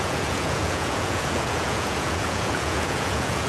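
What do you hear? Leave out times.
A fast-flowing creek rushing over a low weir: a steady, even rush of water.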